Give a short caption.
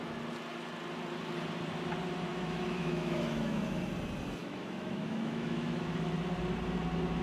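Forklift engine running, its pitch rising and falling in slow swells as it is revved, over a steady low rumble.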